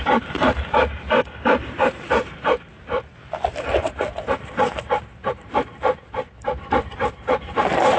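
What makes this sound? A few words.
dog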